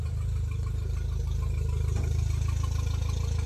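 Mercury outboard motor idling steadily in neutral.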